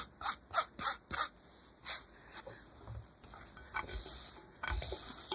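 A stainless mesh sieve of corn starch being tapped over a glass bowl: short taps about three a second for the first second and a half, and one more about two seconds in. Then a wire whisk stirs the thick flour-and-yolk batter in the glass bowl, with soft irregular scrapes and clicks.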